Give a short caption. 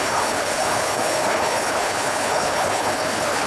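Vacuum cleaner running steadily: a continuous even rush of air with a faint steady whine, and a few brief clicks scattered through.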